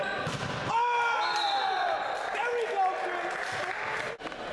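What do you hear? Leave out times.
Indoor volleyball play in a reverberant gym.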